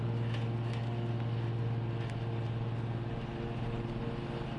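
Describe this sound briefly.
Toro TimeCutter zero-turn mower with a bagger attached, engine running at one steady speed with the blades engaged as it sucks up leaves off the lawn.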